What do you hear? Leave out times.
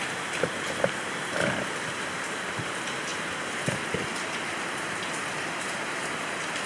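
Steady rain falling, an even hiss with a few sharp drop taps scattered through it.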